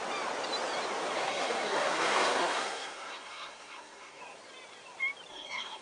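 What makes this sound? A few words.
ocean waves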